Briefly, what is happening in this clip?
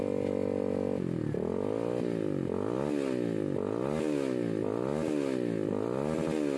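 Kawasaki W175's single-cylinder engine revved through an aftermarket full-system stainless exhaust.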